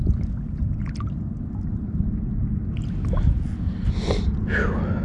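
Low, uneven rumble of wind on the microphone, with light water splashing and sloshing as a largemouth bass is let go in the shallows at the pond's edge.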